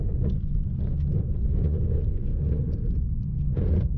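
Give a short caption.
A 4WD's engine revving as it drives through wet mud, with a loud rush of tyre and splash noise that swells as it passes.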